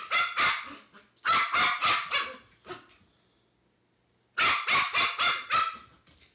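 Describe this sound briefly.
Wire fox terrier puppy barking at a dust mop in seven quick volleys, each a rapid run of sharp, loud barks with short pauses between.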